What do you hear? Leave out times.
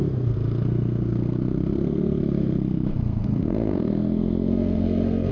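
Kawasaki KLX D-Tracker's single-cylinder four-stroke engine revving up and down over and over while the bike is held in a circling wheelie, with a couple of sharp clicks.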